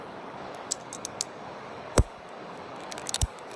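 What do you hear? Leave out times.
Locking carabiner and anchor hardware clicking and clinking as a climber clips into a bolt, with a few sharp metal clicks scattered through, over a steady background rush.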